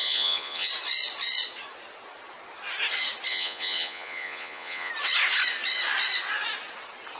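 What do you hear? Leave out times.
Steady rush of a small rocky forest stream with birds calling over it.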